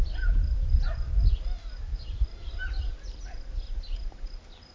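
Wind buffeting the microphone with a low rumble that eases in the second half, and many short bird chirps scattered throughout.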